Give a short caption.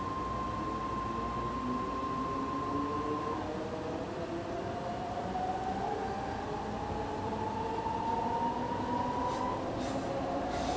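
Inside a BART rapid-transit car, the train's motors whine in several parallel tones that rise steadily in pitch as the train accelerates.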